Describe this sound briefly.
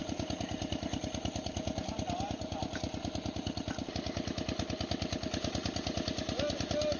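Small engine-driven water pump running steadily, a fast even chugging with no change in speed.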